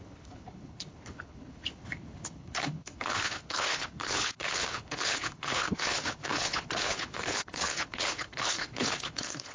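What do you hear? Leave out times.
Clear slime being pressed and squeezed by hand, giving sharp wet clicks and pops of trapped air.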